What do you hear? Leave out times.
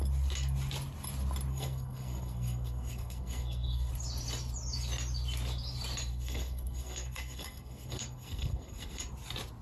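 Metal clicks and clinks of hand spanners working the old, rusted track rod end off an MG TF rear long trailing arm.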